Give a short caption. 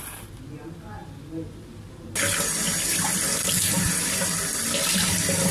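A few soft rustles.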